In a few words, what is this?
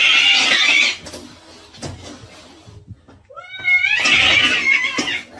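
cat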